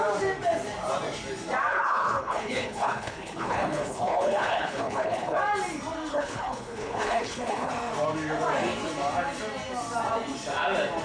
gelsenkirchen-horst, schlosstrasse - adria schänke